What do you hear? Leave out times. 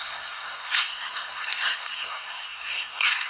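A few sharp cracks.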